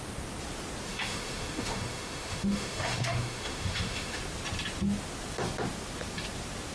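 Irregular light clicks and taps of a kitten's claws and paws against a plastic toilet seat and bowl, with a few louder knocks about two and a half and five and a half seconds in.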